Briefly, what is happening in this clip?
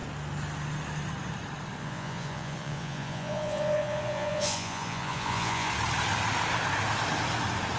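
Diesel truck engines and other road vehicles driving past.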